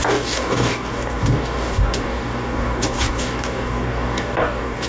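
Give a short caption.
Knife cutting through a raw onion onto a plastic cutting board.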